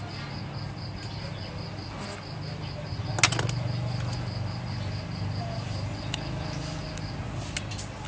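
Small metal repair tools clicking and tapping against a smartphone's frame during disassembly, with a louder clatter about three and a half seconds in. Under it run a steady low electrical hum and a faint high-pitched tone that pulses several times a second.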